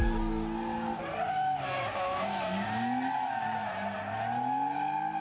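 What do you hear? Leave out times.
BMW E36 drifting: its engine is held high in the revs, rising and falling in pitch, while the rear tyres squeal as the car slides sideways.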